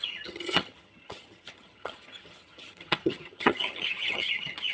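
Scattered knocks and clicks, with a bird chirping rapidly for about a second and a half near the end.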